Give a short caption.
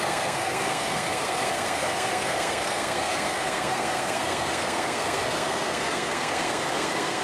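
Diesel locomotive hauling a long freight train slowly past, its engine drone mixed with wheel and wagon noise on the rails and a steady high whine. The sound grows a little louder as the locomotive draws level.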